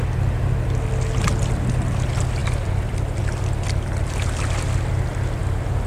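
A cargo ship's diesel engine running with a steady low hum as the vessel passes along the canal, with wind buffeting the microphone.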